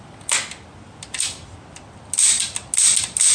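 The action of a Sulun Arms SR-410 revolving .410 shotgun being worked by hand in a function check: sharp metallic clicks, a single one about half a second in and another shortly after, then a quick run of louder clicks near the end.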